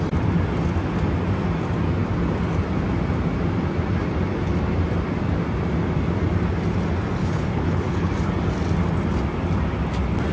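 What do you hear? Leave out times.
Steady, deep cabin noise of a Boeing 777-300ER airliner in flight, with no break or change.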